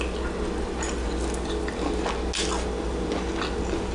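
Soft wet squishes and a few short clicks as a piece of fried seafood is dipped into a glass bowl of honey Dijon mustard sauce, the sharpest click about two and a half seconds in, over a steady low hum.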